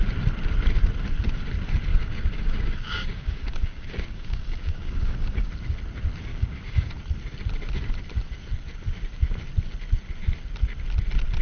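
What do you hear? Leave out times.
Mountain bike ridden over a bumpy dirt track: tyres rumbling on the ground and the bike rattling over ruts, with wind on the microphone.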